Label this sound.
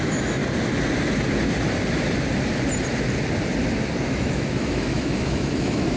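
surf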